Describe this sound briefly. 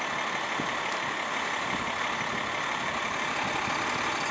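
Aircraft refuelling equipment, a fuel truck's engine and pump running steadily at idle.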